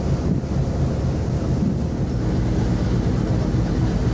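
Steady low rumble of the ferry MV Armorique under way, with the rush of its wake and wind on the microphone, heard from its open deck.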